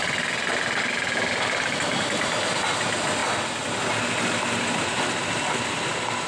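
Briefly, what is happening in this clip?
A pair of Freightliner Class 86 electric locomotives passing at low speed.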